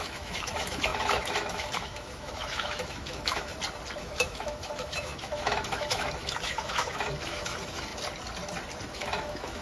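Wire whisk mixing masa harina (corn flour) into water in a glass bowl: a wet swishing, with many irregular light clicks of the wires against the glass.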